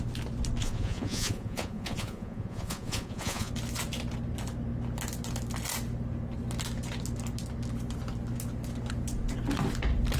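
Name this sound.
plastic packaging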